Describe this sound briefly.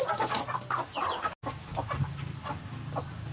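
Free-range chickens clucking as they forage on dirt ground, in short takes that cut off suddenly a few times.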